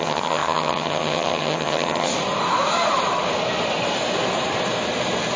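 Steady, loud mechanical running noise, with a faint tone that rises and falls about every three seconds.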